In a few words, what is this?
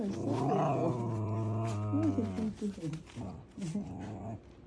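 dog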